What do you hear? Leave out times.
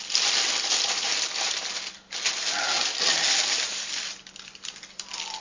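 Packaging being handled.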